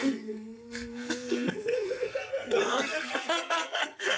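People laughing: a drawn-out held note at first, then a quick run of chuckles and giggles about three seconds in.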